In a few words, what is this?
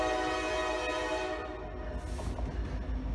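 train horn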